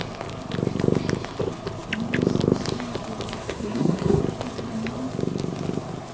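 Domestic cat purring, the purr swelling and fading about every second and a half, with small sharp clicks and smacks as it suckles on a fleece blanket.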